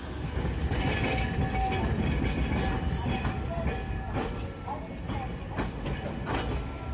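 Hiroshima Electric Railway 700-series streetcar pulling away over the pointwork, its steel wheels clacking several times over the switches and rail crossings, with brief wheel squeals and a low running rumble.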